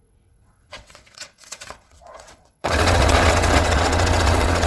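Domestic electric sewing machine starting abruptly about three seconds in and stitching at a steady fast speed, sewing bias binding onto a clear plastic sheet. Before it starts, a few light rustles and clicks of the plastic and tape being positioned under the presser foot.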